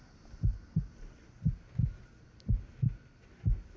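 Rap beat with a deep bass kick drum hitting in pairs about once a second, over a steady hiss.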